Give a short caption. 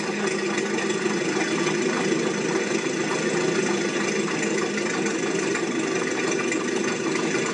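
A steady, unbroken mechanical running sound, with a constant hum of several tones and no change in level.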